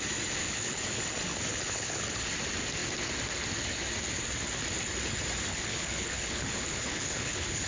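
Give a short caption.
A hose jet spraying water onto wet pavement, a steady hiss.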